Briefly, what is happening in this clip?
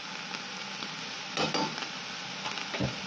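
Minced meat and onion sizzling in a stainless steel frying pan, stirred with a wooden spoon that knocks against the pan several times.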